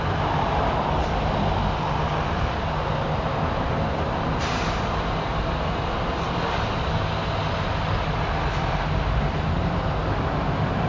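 Steady heavy rumble and rolling noise of a freight train passing. Near the end an engine is heard speeding up, its pitch rising and getting louder.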